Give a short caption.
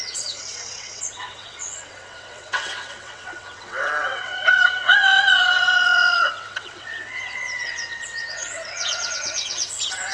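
Farmyard sounds of roosters crowing, hens clucking and small birds chirping.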